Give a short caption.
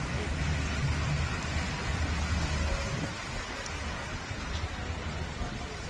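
Street traffic on rain-soaked, flooded city roads: a steady wash of car and tyre noise on wet pavement, with people's voices in the background.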